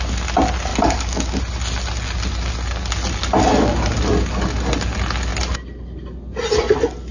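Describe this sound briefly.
Gyoza sizzling in a nonstick frying pan as the steaming water cooks off and the dumplings crisp in the oil. Now and then there are knocks of a utensil against the pan and a few short beeps.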